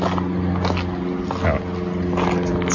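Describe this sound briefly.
Bicycle tyres rolling over a gravel trail, with scattered crunches and clicks of stones, over a steady low hum.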